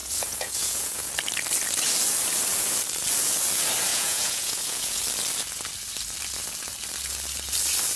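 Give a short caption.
Food frying in butter in a steel pan over a wood fire: a steady sizzle from melting butter and bacon-wrapped meat rolls. The sizzle gets louder and quieter in stretches as the shots change.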